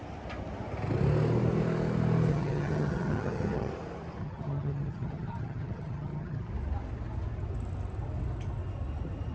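Street traffic noise, with a motor vehicle driving close past about half a second in: its engine note and tyre hiss swell and fade over about three seconds, then the general traffic hum carries on.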